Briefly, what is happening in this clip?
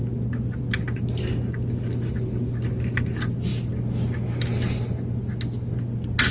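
Hard plastic toy parts clicking and rattling as plastic katana swords are worked loose from a Transformers action figure's hands.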